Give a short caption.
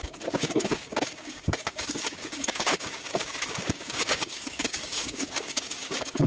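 Bubble wrap and cardboard crinkling and rustling as a wrapped saxophone case is pulled from its box and the plastic is slit with a knife, with irregular sharp crackles and scrapes.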